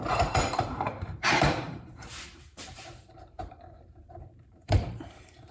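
Knipex Cobra pump pliers being fitted and worked on a black plastic pipe fitting clamped in a bench vise: metal jaws clacking and scraping against the fitting, with sharp knocks about a half and one and a half seconds in and again near the end.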